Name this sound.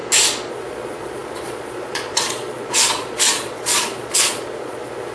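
ratchet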